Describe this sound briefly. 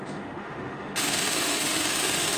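Industrial sewing machine stitching a seam in tulle.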